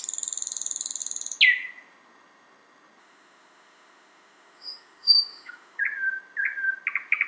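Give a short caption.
Thrush nightingale singing.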